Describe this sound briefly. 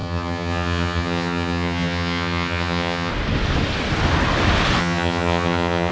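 Wind buffeting the microphone, with the rush and wash of seawater.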